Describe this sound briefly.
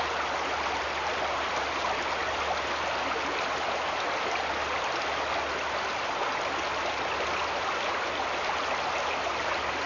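Shallow forest brook babbling steadily as it runs over stones and small riffles.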